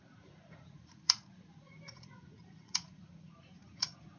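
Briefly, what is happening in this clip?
Antique brass toggle light switch being flipped: three sharp clicks, the first the loudest, over a steady low background hum.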